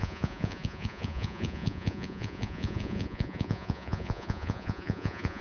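Ground-launched fireworks firing in a rapid string of sharp pops, several a second, over a low rumble.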